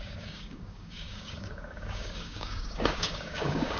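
Baitcasting reel being cranked while a hooked bass is fought, with faint rapid ticking from the reel. A louder burst of splashing comes about three seconds in as the fish jumps at the surface.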